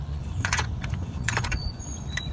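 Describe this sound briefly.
A 24 mm socket and its fittings clicking and clinking against metal as a new oil pressure sensor is threaded in by hand. A steady low hum runs underneath.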